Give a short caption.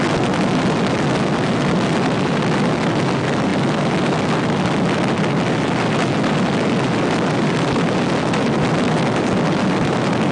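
Loud, steady rush of wind and road noise on the microphone of an iPhone carried on the outside of a moving car.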